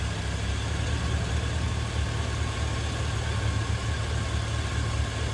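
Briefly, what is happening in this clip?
Pickup truck's warmed-up gasoline engine idling steadily with a constant low hum. It is running under a combustion-leak test whose fluid stays blue, showing no sign of a head gasket leak.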